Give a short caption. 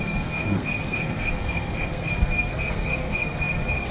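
Cricket chirping steadily, a high note repeating evenly throughout, with a few faint light clicks and taps.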